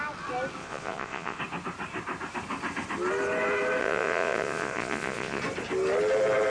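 Sampled steam locomotive chugging at about five beats a second. It is followed by two long steam-whistle blasts, each a chord of several tones that slides up into pitch, the first about two and a half seconds in and the second about five and a half seconds in.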